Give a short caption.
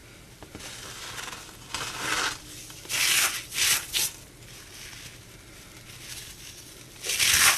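Fragile cornstarch crunchies crushed and crumbled by hand: dry crunching and gritty rubbing in bursts.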